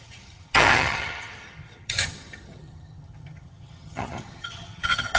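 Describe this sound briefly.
Steel automatic-transmission parts, an overdrive clutch drum, its coil return spring and a splined hub, knocking and clanking as they are handled and set on a workbench: about five sharp metallic knocks with short ringing.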